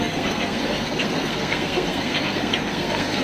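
Steady trickling and bubbling of aquarium filtration water, with a low hum underneath and faint scattered ticks.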